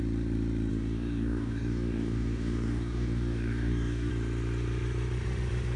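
Kawasaki Ninja's inline-four engine idling steadily through a Muzzy aftermarket exhaust.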